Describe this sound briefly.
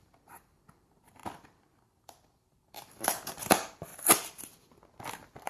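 Cardboard crispbread box being handled and fumbled at while trying to find how to open it: scattered rustles, scrapes and crackles.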